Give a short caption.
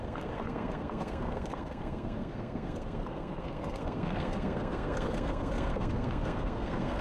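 Mountain bike rolling over a dirt trail: steady tyre and riding noise, with a knock or rattle now and then as it goes over bumps.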